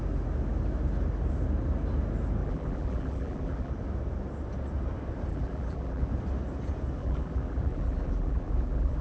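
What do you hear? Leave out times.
Lorry cab interior while driving: a steady low rumble of the truck's diesel engine and road noise.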